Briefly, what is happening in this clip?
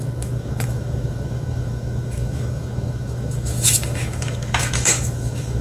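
Cardstock astrology deck cards being handled as one card is slid off the front of the stack and moved to the back.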